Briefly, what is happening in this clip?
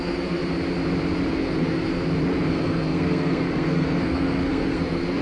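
Small quadcopter drone's motors and propellers buzzing in flight, a loud, steady multi-tone whine heard close up from the drone's own camera.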